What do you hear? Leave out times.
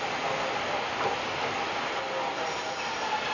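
Chikuho Electric Railway articulated tram pulling into the station on a curve: a steady high-pitched squeal from the running gear, joined by higher whining tones that grow louder as it approaches.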